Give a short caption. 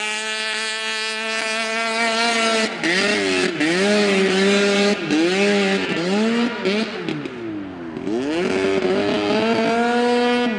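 ATV fitted with a 440cc two-stroke snowmobile engine, ridden hard.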